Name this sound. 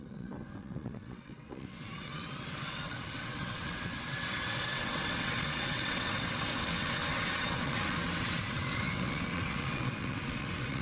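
jet engine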